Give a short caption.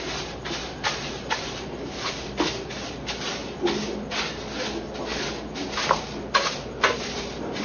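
Broom sweeping a kitchen floor in quick, short strokes.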